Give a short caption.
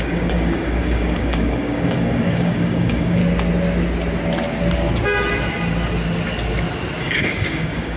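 Cats eating wet food off a plate: scattered chewing smacks and clicks.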